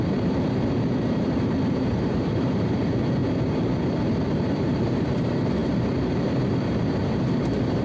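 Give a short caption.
Steady cabin noise of a jet airliner at cruise: a constant, even roar of engines and airflow, heaviest in the low end.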